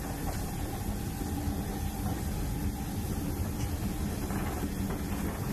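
Steam-hauled passenger coaches rolling past along a platform on departure: a steady rumble of wheels on the rails with a hissing haze over it.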